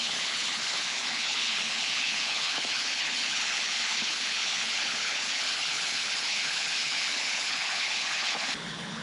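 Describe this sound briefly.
Oxy-fuel cutting torch on a Victor DC2400 duplicator burning through thick steel plate: a loud, steady hiss from the oxygen cutting jet.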